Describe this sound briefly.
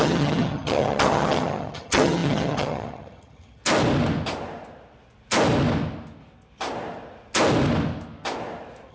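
Century Arms Micro Draco VSKA, an AK-pattern pistol in 7.62x39, fired semi-automatically in a long string of about two dozen single shots.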